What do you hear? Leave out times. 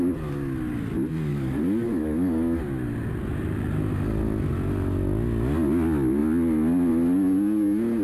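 KTM SX-F four-stroke single-cylinder motocross engine under hard riding. The revs climb and fall again and again as the bike accelerates and shifts, and the level drops suddenly several times when the throttle is shut off.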